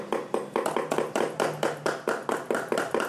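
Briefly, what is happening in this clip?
Cleaver and kitchen knife mincing raw pork and chili paste on two round wooden chopping boards at once.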